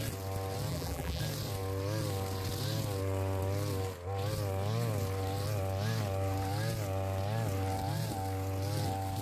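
Petrol brush cutter running at high speed while cutting grass, its engine note dipping and rising again about once a second as the cutting head swings through the growth and takes on load. The level drops briefly a little under halfway through.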